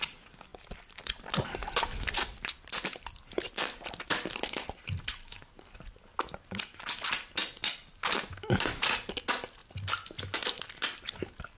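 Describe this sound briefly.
Close-miked wet mouth sounds of sucking and licking a hard apple-flavoured candy: rapid sharp clicks, pops and smacks of lips and tongue, coming in bursts with brief lulls.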